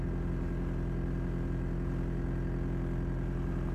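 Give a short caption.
A sailboat's auxiliary engine running at low speed as the boat motors through a harbour, a constant hum that holds one pitch throughout.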